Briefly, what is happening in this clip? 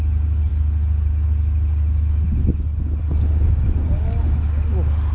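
Wind buffeting the microphone in a steady low rumble.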